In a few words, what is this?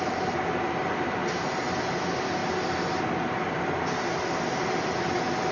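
spray can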